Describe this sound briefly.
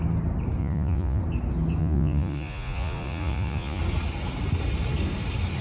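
Garden hose wand with a shower nozzle spraying water onto a flower bed.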